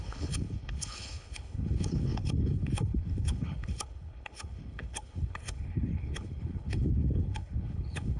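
ESEE 6 survival knife shaving a spoon blank of green hazel wood, one cut after another, each stroke a short rough scrape.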